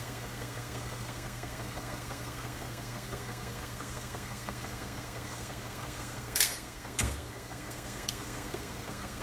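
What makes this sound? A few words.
washing machine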